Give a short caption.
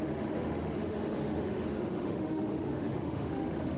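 Articulated Ikarus bus driving, heard from inside the passenger cabin: a steady diesel drone and road rumble.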